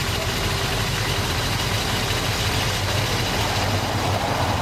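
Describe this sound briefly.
Tour coach's diesel engine idling with a steady low hum, mixed with street traffic.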